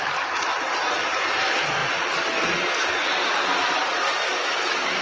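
Steady engine noise outside the airport terminal: an even, unbroken drone with a faint steady whine in it.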